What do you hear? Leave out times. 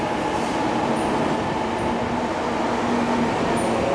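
Shinkansen bullet train pulling out along the platform.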